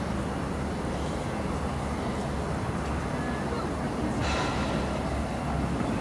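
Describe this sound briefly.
Steady low outdoor rumble of open-air ambience.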